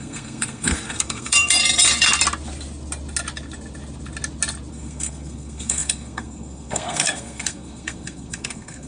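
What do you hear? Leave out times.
Metal hand tools and small metal parts clinking and clattering while a gas boiler's pilot burner is changed out.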